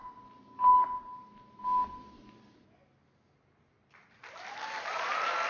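Three short beeps of a radio time signal, one a second, then a moment of silence before an audience breaks into applause and cheers about four seconds in.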